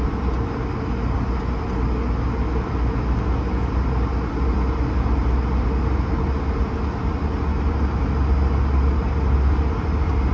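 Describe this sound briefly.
Airbus A220-300 cabin noise.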